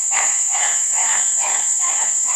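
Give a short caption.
Rainforest insect chorus.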